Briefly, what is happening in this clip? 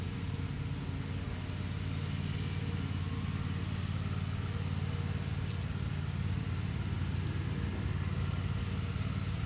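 Steady low mechanical hum, like an engine or motor running, throughout.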